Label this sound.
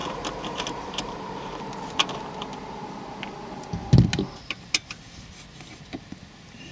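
head unit removal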